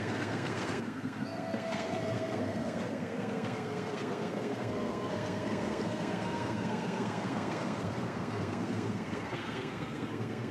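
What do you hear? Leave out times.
Steady, train-like rumble and clatter of a ride rolling along a track, with several long squealing tones that slide slowly downward.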